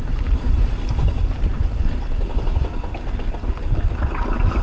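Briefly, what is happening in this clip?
Wind buffeting a helmet action camera's microphone while a mountain bike's tyres roll over loose stones, with the bike rattling on the rocky track.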